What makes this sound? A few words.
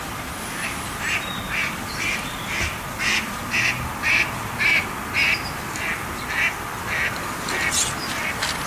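duck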